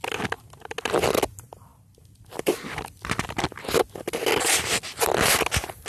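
Handling noise: the phone's microphone rubbing and scraping against fabric in irregular bursts as the phone is moved about, with a short lull about one and a half seconds in and then near-continuous rubbing.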